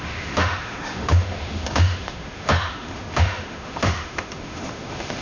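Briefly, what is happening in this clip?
ESEE-5 fixed-blade knife chopping into a half-rotten oak branch.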